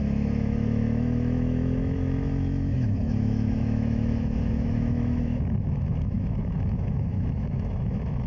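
Honda Transalp 600's V-twin engine running as the motorcycle rides a gravel track, its pitch rising under throttle and then dropping about three seconds in. About halfway through, the engine note gives way to a rough, low rumble of wind and road noise.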